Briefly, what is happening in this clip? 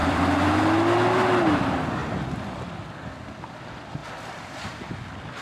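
A lifted Jeep Cherokee XJ's engine revving hard in three long bursts as it tries to climb a steep, muddy hill.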